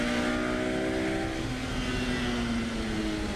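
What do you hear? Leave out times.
Honda S2000's four-cylinder engine heard from inside the cabin while driven hard on track.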